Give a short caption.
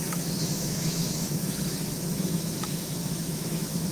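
Steady low hum with an even hiss above it, a constant background drone, with a few faint clicks scattered through.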